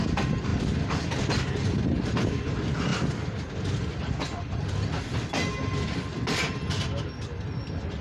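Passenger train coach rolling slowly into a station, heard from its open doorway: a steady low rumble of wheels on rail with irregular sharp clicks and clacks over rail joints, and some creaking of the coach.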